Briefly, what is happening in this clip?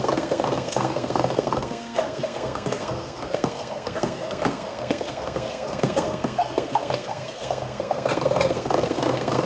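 Electric stick blender running in thick cake batter in a glass bowl, with many small clicks of the blade guard against the glass.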